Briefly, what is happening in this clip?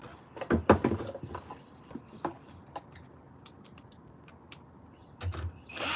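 Cordless drill-driver driving screws to fasten an electric unicycle's pedal hanger.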